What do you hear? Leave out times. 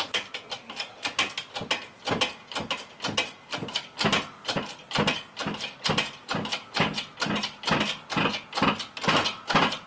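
Hydraulic shop press being hand-pumped.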